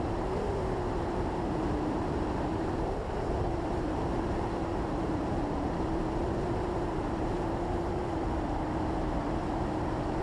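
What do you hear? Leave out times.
Yamaha YZF-R6S sport motorcycle's inline-four engine running at a steady cruise, its even note wavering only slightly, over a steady rush of wind noise.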